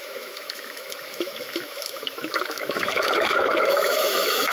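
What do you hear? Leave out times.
Scuba breathing through a regulator underwater.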